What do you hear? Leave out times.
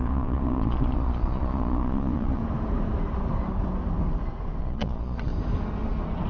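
Motor vehicle running, with steady low road rumble and an engine tone that rises and falls.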